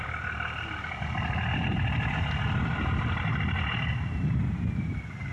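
Boat engine running over open water, a steady whine over an uneven low rumble; the whine slides slowly down in pitch near the end.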